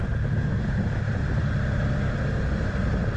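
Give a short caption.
Heavy wind rumble on the microphone of a camera riding on a moving motorcycle, with the motorcycle's engine running steadily underneath.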